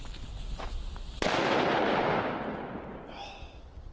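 A Funke Super Böller 2 firecracker goes off about one and a half seconds in with one sharp, loud bang. Its echo rolls on and fades away over the next two seconds.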